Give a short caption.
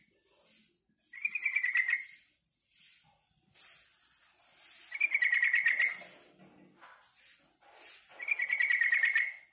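Yellow-vented bulbul singing.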